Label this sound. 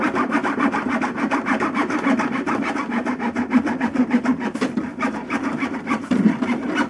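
hacksaw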